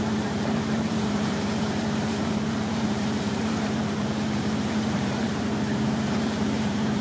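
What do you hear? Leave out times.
Motorboat engine running steadily under way, a constant hum over the rushing noise of its churning wake.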